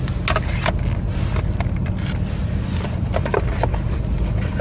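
A cardboard phone box handled by hand: several light clicks and taps of the lid and inserts, the loudest about three and a half seconds in, over the steady low hum of a car cabin.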